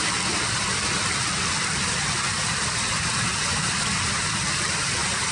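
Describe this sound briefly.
Steady rush of breaking ocean surf, with a low rumble of wind on the microphone underneath.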